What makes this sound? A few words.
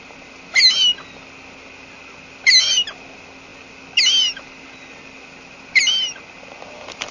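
bird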